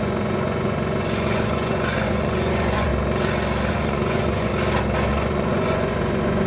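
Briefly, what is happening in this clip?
A 16-inch variable-speed scroll saw running steadily while cutting a wooden wing tip block, its blade reciprocating through the wood.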